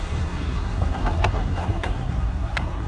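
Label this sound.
plastic cap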